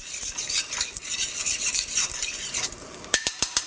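Metal spoon stirring and scraping inside a small stainless-steel saucepan of melting butter, sriracha and honey on a gas flame, with the sauce sizzling. Near the end come a string of sharp clinks as the spoon strikes the pan.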